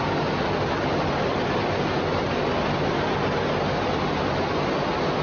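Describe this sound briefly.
Large drum fans running: a steady rushing of air with a low hum underneath.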